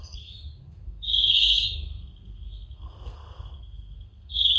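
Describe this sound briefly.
Young European greenfinch singing.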